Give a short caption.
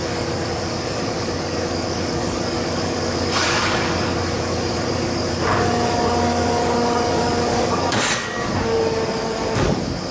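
Metalworking machinery running with a steady hum in a steel workshop, broken by sharp metal bangs and clanks.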